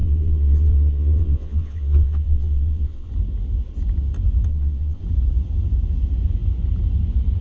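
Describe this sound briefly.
Car driving on a wet road, heard from inside the cabin: a steady deep rumble of road and engine noise.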